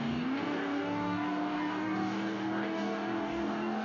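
Monster truck engine revving up and held at high revs in one steady, loud note, dropping off near the end as the truck goes over a dirt jump.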